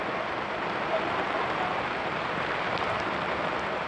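Steady outdoor hiss of ambient noise at a football match on a soaked pitch, with faint distant shouts from players and one sharp knock about three seconds in.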